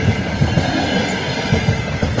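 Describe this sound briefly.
Passenger train hauled by a ChS4 electric locomotive rolling past close by. The wheels click in a steady rhythm over the rail joints.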